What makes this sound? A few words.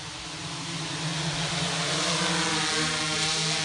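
drone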